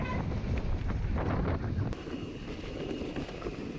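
Wind buffeting a mountain biker's onboard camera microphone, over the rumble and knocks of the bike running down a rough trail, with a short high squeal just after the start. About two seconds in the sound changes abruptly: the rumble drops and a faint steady high whine carries on.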